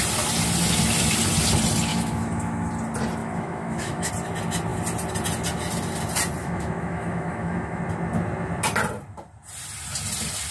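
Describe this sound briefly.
Kitchen faucet running onto a peeled lotus root as it is rinsed under the stream. The flow cuts off and restarts a few times, with a few sharp knocks.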